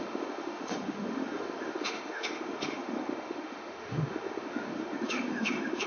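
A wedge strikes a golf ball with one sharp click about a second in, on a chip shot off the grass. Birds call in short notes, three about two seconds in and three more near the end.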